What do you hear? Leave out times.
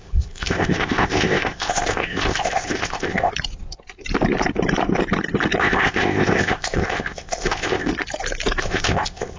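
A person chewing and eating seafood coated in thick spicy sauce, with dense wet, crunchy chewing and smacking that comes in bursts with a few brief pauses.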